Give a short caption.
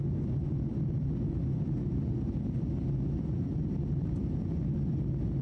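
Steady low roar of an airliner cabin in flight: engine and airflow noise heard through the fuselage.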